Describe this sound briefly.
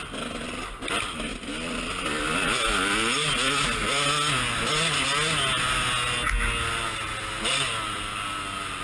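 KTM 200 EXC two-stroke dirt bike engine being ridden, revving up and down again and again as the throttle is opened and closed.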